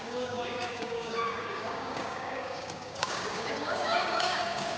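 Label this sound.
badminton racket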